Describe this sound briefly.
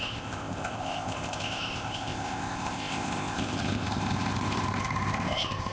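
Motorcycle engine running as the bike approaches, passes close and rides away.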